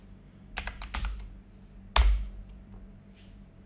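Computer keyboard keystrokes: a quick run of about four key presses, typing 'yes' at a terminal prompt, then one louder, sharper keystroke about a second later.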